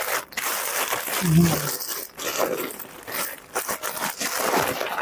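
Loud crinkling and rustling of plastic packaging as a plastic courier pouch is opened by hand and the clear-bagged curtains inside are pulled out.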